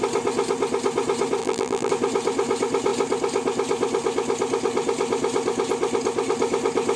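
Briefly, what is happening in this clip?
Late-1930s McCormick-Deering single-cylinder milker vacuum pump, driven by a half-horsepower Wagner electric motor, running steadily and pulling vacuum, with a fast, even pulse from each stroke of its piston.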